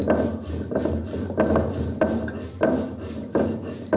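Stone roller worked back and forth over a grooved stone grinding slab (pata), grinding roasted masala into paste: a rhythmic rasping rub, about three strokes every two seconds.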